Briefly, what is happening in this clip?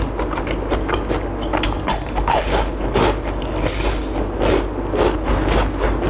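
Close-miked chewing and crunching of fried food.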